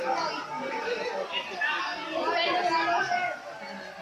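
Several people talking over one another, an indistinct crowd chatter, with louder raised voices about two and a half to three seconds in.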